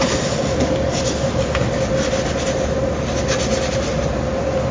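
Light scratchy rubbing and a few small clicks of hands handling things, faint over a steady hiss and a thin steady hum.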